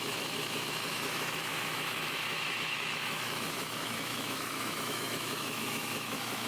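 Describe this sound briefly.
Yamaha Wave Raider 700 jet ski's 700 cc two-stroke twin engine idling steadily, on a test run after new engine mounts were fitted.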